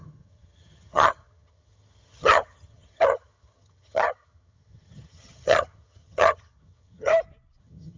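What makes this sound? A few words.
dog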